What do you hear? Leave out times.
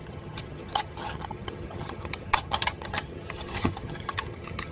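Stiff plastic blister packaging being cut and pried away from its cardboard backing with a small tool.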